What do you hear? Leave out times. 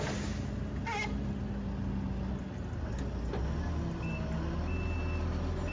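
Hydraulic trunk-shaker head on a telehandler boom shaking an olive tree.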